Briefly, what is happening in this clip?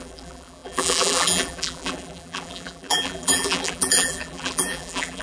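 Stainless steel chopsticks clinking and scraping against ceramic bowls while mixing and lifting sauced noodles, in irregular, frequent clicks and knocks.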